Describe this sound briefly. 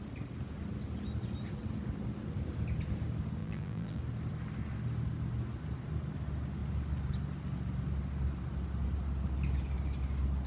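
Open-field ambience.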